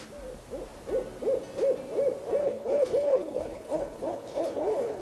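An owl hooting: a quick run of short hoots, each rising and then falling in pitch, about three a second.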